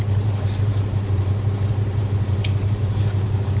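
A steady low hum throughout, with the faint sound of a tomato-and-stock paella simmering in a frying pan on a gas hob.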